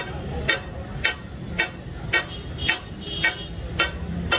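Metal chopping blades striking a large flat iron griddle (tawa) in the steady takatak rhythm: about ten ringing clacks, roughly two a second, as offal is chopped on the hot plate. A steady low rumble runs underneath.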